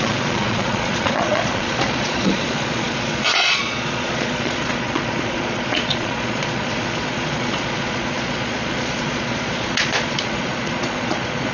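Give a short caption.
Stainless-steel kitchen tongs clicking and clacking against a steel flat-top griddle while toppings are laid on toast, over a steady background hiss. The clicks are scattered.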